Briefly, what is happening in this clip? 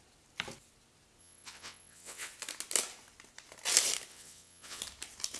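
Small paper seed packet crinkling and rustling in the fingers in short, irregular bursts.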